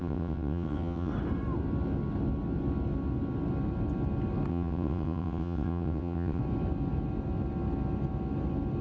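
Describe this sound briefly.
Airbus A320's jet engines running, heard inside the cabin beside the wing.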